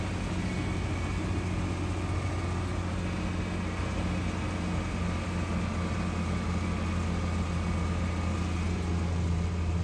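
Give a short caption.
Farm tractor engine running steadily as the tractor drives along, heard from inside its cab.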